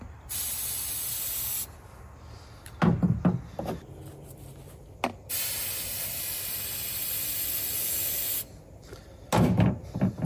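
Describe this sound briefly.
Aerosol hairspray hissing into a PVC potato gun's chamber in two sprays, with knocks as the gun is handled and loaded.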